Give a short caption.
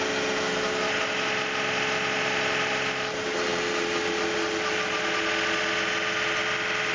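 Cockpit sound of the Audi R18 e-tron quattro's V6 turbodiesel cruising slowly at low revs: a steady drone with a constant whine over it, rising and falling only gently in pitch.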